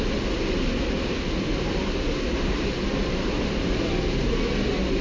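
Steady rushing of water from a rock-lined creek and waterfall, an even noise with a low rumble and no separate events.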